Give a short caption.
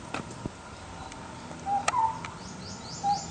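Birds calling.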